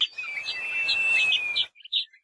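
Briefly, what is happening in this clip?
Crested partridge (roul-roul) calling: long whistles that rise and fall, six in all in two sets of three, over a constant run of rapid, high chirping notes.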